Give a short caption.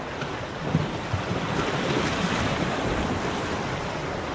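Small lagoon waves lapping and washing.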